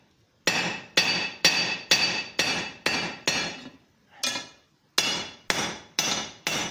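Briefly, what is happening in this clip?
Blacksmith's hand hammer striking a red-hot steel bar on an anvil, upsetting a right-angle bend into a square corner.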